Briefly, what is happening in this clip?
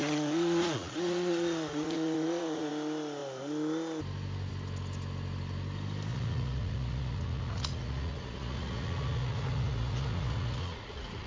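Isuzu D-Max 4WD's diesel engine working at low revs on a steep off-road climb, the revs rising and falling several times. Scattered knocks and scrapes come from the underbody striking the ground; the front bash plate takes a hit.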